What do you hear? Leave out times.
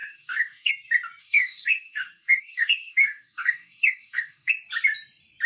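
Yellow-vented bulbul calling.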